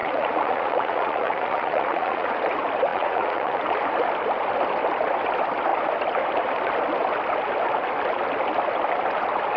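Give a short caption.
Shallow stream running over rocks: a steady, even rush of water with no pauses or changes.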